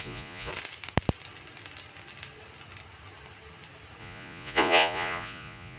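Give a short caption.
Methi paratha frying in desi ghee on an iron tawa, sizzling steadily, while a steel spoon spreads the ghee, scraping and tapping against the paratha and the pan in many short clicks.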